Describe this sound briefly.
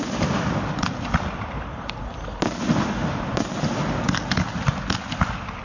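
Aerial fireworks display: shells bursting overhead in a rapid, irregular string of sharp bangs, dozens in all, over continuous background noise between them.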